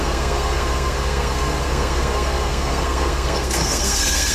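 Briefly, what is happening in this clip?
Mercedes-Benz Actros truck engine running with the loader crane's hydraulics in use, a loud steady drone under the load being lowered.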